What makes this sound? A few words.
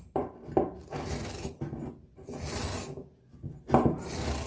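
wire brush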